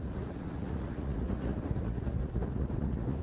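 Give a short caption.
Strong hurricane wind blowing across the microphone in a steady, rumbling rush, over the wash of storm-surge floodwater moving through the street.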